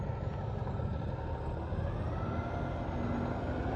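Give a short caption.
Peterbilt 389 semi's Cummins diesel engine running at low revs.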